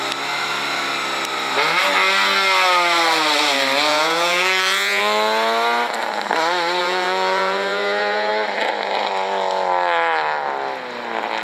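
Rally car engine at full throttle, its note climbing and dropping sharply near the middle as the driver changes gear. It falls away a few seconds later as the car lifts off, then climbs again as it accelerates away.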